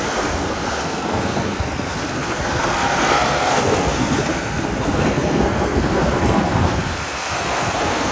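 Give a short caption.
Sea waves washing against a rocky shore, with wind buffeting the microphone. The surf swells and eases several times.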